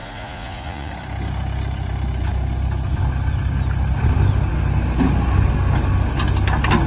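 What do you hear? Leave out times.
Diesel engines of a JCB 3DX backhoe loader and a Mahindra 575 tractor running steadily, with a few short clanks.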